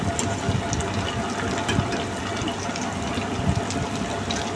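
Breadcrumb-coated bread-and-potato donuts deep-frying in hot oil over a high flame: a steady sizzle and bubbling, scattered with small crackling pops.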